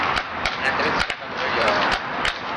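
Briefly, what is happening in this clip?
BB guns fired at a steel target: about a dozen sharp cracks and clicks, irregularly spaced, over a steady hiss.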